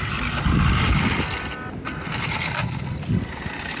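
WPL D12 RC mini pickup truck driving over gravel and dirt: a small electric motor and gearbox whine with scattered crunching of the tyres on loose stones. A stronger low rumble comes in about a second in.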